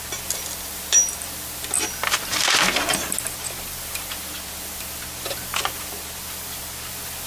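Light clicks and rattles of a capacitor's wire lead being bent and handled among the parts of a tube radio chassis, with one louder cluster of clicks lasting about half a second near the middle.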